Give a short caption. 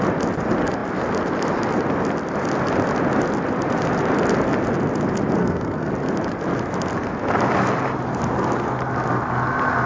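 Skis sliding and scraping over snow at speed, with wind rushing past the microphone.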